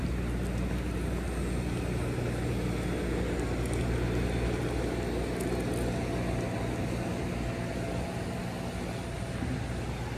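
Steady low mechanical hum under outdoor background noise, with no distinct events.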